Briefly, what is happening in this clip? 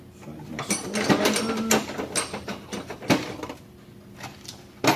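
Small metal drum-brake parts clinking and rattling as they are handled.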